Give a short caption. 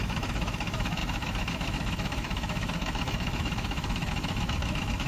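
Diesel engine of an ACE mobile crane running steadily at low revs while it holds its hook over a JCB backhoe.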